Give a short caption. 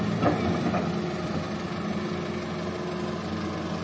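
Hitachi hydraulic excavator's diesel engine running steadily, with a few short knocks.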